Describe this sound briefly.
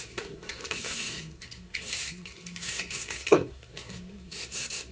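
Aerosol hairspray can sprayed onto hair in several short hissing bursts.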